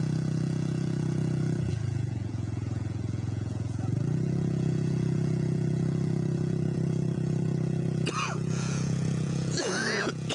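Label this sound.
ATV engine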